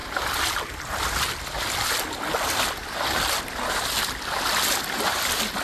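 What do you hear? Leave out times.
Sea waves washing ashore, with wind buffeting the microphone in a steady low rumble.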